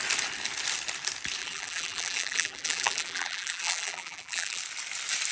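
A thin plastic packaging bag crinkling and rustling as it is handled and pulled at to get it open, with irregular crackles.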